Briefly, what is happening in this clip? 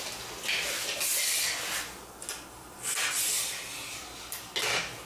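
Portable air conditioner's plastic window slider panel being handled and marked out: irregular scrapes, rubs and light knocks of plastic as a straightedge and marker are worked along it.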